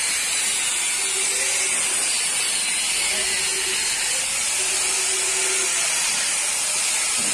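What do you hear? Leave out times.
Handheld electric angle grinder running at speed with its disc grinding steel bar: a steady high whine over a harsh hiss.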